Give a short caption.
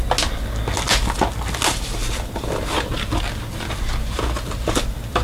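Foil wrapper of a Luminance football card pack being torn open and crinkled by hand, along with the flick and slide of the cards being handled. It comes as clusters of sharp, irregular crackles and ticks with short lulls between them.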